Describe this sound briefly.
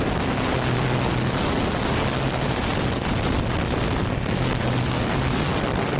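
Six electric motors and propellers of a DJI Flamewheel F550 hexacopter droning steadily in a hover, heard from the GoPro mounted on the craft, with wind buffeting the microphone.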